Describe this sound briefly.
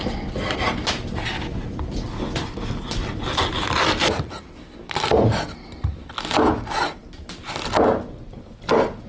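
Kitchen food-preparation sounds: scattered knocks and clicks on wood with some liquid dripping and pouring.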